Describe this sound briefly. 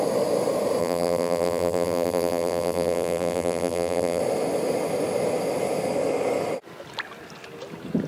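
A steady, even rush of outdoor ambient noise with no distinct events.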